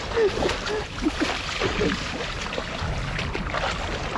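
Shallow river water splashing and sloshing irregularly as a man in chest waders wades and lunges through it.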